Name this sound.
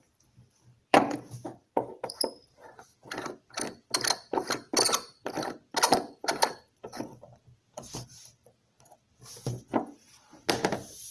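flint striker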